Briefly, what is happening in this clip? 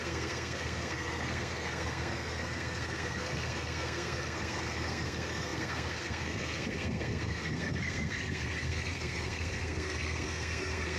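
Tractor engine running steadily while towing a Welger WSA 350 small square baler that is picking up and baling straw, the engine and baler machinery going together in one constant drone.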